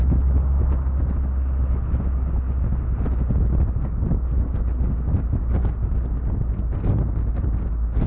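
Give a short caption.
Heavy wind noise buffeting the microphone in an open-top MGB convertible on the move: a continuous low rumble with irregular gusts.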